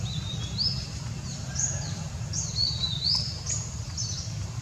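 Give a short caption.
Birds chirping in short, quick clusters throughout, over a steady low rumble.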